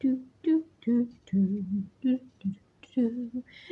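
A woman humming a tune to herself in a string of short notes with brief gaps between them.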